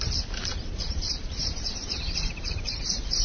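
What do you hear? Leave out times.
Small birds chirping and twittering.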